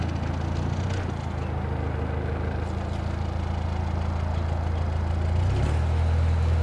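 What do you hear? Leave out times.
Narrowboat diesel engine running at low revs, a steady low hum whose note shifts a few times.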